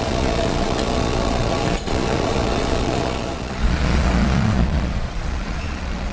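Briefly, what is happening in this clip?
Industrial leather-processing machinery running steadily, a loud mechanical hum with a faint whine.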